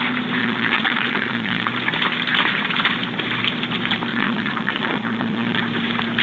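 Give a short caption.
A herd of wild boar feeding, with many small clicks and crunches of eating and rooting and a few short grunts. A steady low hum runs underneath.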